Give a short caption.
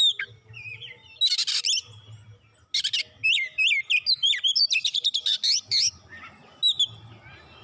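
Oriental magpie-robin (kacer) singing in bursts of rapid, varied whistled notes and slurred sweeps, with short pauses between the phrases and a couple of harsh, scratchy notes mixed in.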